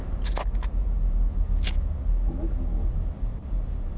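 Steady low rumble of a car's engine and tyres heard from inside the cabin while driving, with a few short sharp clicks about half a second in and another near two seconds.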